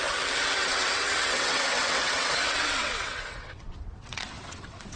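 Cordless battery chainsaw running at full speed and cutting through downed tree branches. Its motor pitch dips under load, then the saw is released and winds down about three seconds in. A few sharp clicks follow.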